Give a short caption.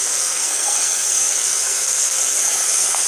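Wilesco D14 model stationary steam engine hissing steam steadily.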